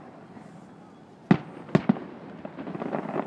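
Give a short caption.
Aerial fireworks display.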